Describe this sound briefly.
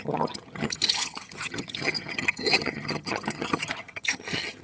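Close-miked wet chewing of saucy seafood.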